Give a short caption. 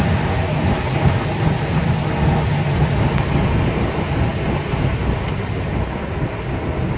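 Ford Crown Victoria's 4.6-litre V8 under hard acceleration, heard from inside the cabin.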